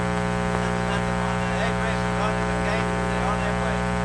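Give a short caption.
Steady electrical mains hum, a low buzz made of many even overtones, on the soundtrack of an old 1987 recording.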